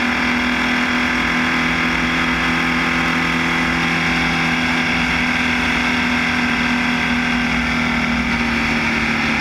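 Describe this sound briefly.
Formula Vee racing car's air-cooled Volkswagen flat-four engine running hard under acceleration.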